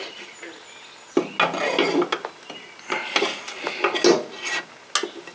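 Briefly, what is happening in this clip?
Cast aluminium crankcase cover of a Kohler Command Pro V-twin engine being fitted onto the block over the crankshaft and camshaft, a snug fit on the crank.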